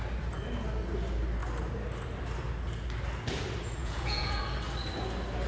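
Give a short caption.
Table tennis ball clicking off rackets and the table in play, sharp clicks at uneven spacing over a steady low hum.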